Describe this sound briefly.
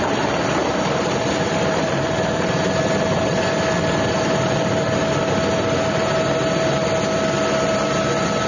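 Helicopter engine and rotor noise in flight, heard from inside the cabin: a steady dense rush with a constant whine on top.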